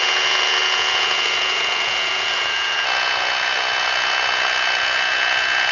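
Corded Hilti rotary hammer drilling into a concrete block, running steadily with a high whine; its tone shifts slightly a little over two and a half seconds in.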